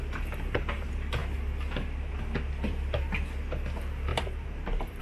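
Footsteps climbing a staircase with metal-edged treads, about two or three sharp steps a second, over a steady low hum.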